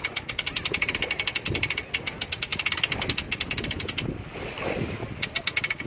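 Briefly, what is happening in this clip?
Boat trailer's hand winch being cranked.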